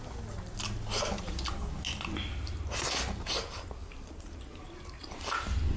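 Mukbang-style close-miked chewing and mouth smacks of people eating rice and curry by hand, with scattered short clicks and scrapes of fingers on steel plates; the loudest smack comes about halfway through.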